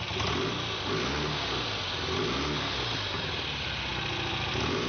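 1965 BSA Lightning Clubman's 650 cc parallel-twin engine, breathing through its siamesed two-into-one exhaust, idling and blipped a few times by hand on the throttle. Each blip is a quick rise and fall in pitch.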